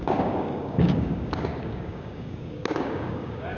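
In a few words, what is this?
baseball catch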